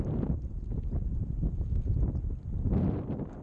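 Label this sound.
wind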